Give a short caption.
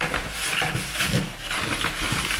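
Paper rustling and crinkling as hands handle kraft paper bags and printed paper sheets, with the cotton drawstring bag brushing against them.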